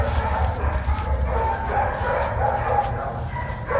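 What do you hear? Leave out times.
Dogs barking and yipping over and over, short pitched calls overlapping one another, over a low rumble.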